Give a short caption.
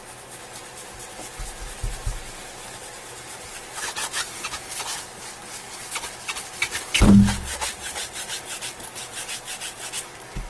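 Hands handling and rubbing a leather boot during conditioning and polishing, with light scratchy rubbing strokes.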